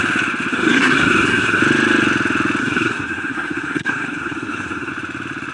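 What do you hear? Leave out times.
Trail motorcycle engine running as the bike rides off at low speed, revving up in several swells. The loudest rev.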